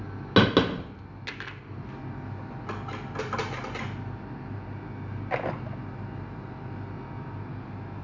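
A few sharp knocks and clatters of kitchenware around a metal cooking pot, loudest about half a second in, with a small cluster a few seconds later, over a steady low hum.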